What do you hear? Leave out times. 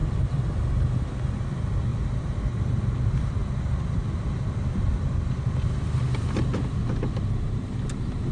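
Toyota car running, heard from inside the cabin: a steady low engine and road rumble.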